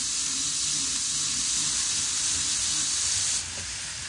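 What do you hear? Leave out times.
Micro Ace N gauge model of the JR Kyushu 783 series train running on its track, making a steady hissing rush of wheels and motor.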